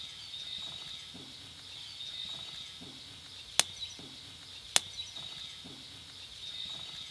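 Two sharp cracks about a second apart, midway through, over a steady high-pitched hum.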